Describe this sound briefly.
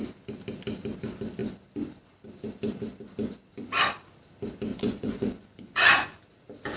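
A metal spoon stirring a runny flour-and-egg dumpling batter in a small ceramic bowl, with quick light scrapes and clinks against the bowl.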